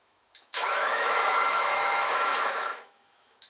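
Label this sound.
electric winch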